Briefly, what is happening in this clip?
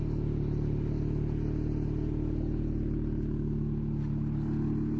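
Seat Leon Cupra's 2.0 TFSI turbocharged four-cylinder idling steadily through an exhaust with the rear silencer (backbox) removed, a deep, even drone.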